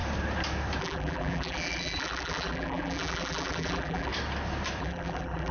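School bus engine idling with a steady low rumble, heard from the driver's seat, with scattered clicks and a rapid clattering between about one and a half and four seconds in.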